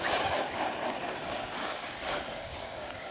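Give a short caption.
HSP Brontosaurus Pro 3.0 1/10-scale RC monster truck driving on an icy, snow-covered track. Its 3300 KV brushless motor and drivetrain whine rises and falls with the throttle over the hiss of the tyres, with wind rumbling on the microphone.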